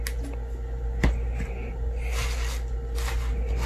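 Comic books being handled and shuffled: soft rustling with a couple of light taps, the sharpest about a second in, over a faint steady hum.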